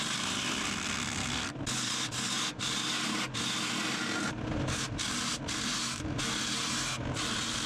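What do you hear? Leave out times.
Bowl gouge cutting a very hard, dry cherry end-grain blank spinning on a wood lathe: a steady rough shearing hiss, broken by many short gaps as the tool eases off the wood, over the lathe motor's hum.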